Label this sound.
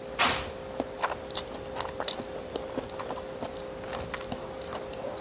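eating noodles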